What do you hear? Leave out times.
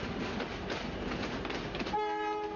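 Diesel train running through a station, its wheels clicking over the rail joints in a quick steady rhythm.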